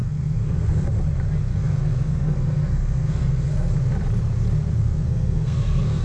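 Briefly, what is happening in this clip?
Sport fishing boat's engines running with a steady low rumble.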